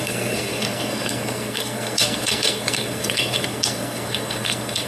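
Light metallic clicks and taps of a Henry lever-action .22 rifle's front sight being nudged along the barrel to line up its screw hole, with a few sharper clicks about two seconds in and the loudest near the end.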